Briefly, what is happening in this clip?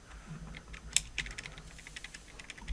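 Keystrokes on a computer keyboard.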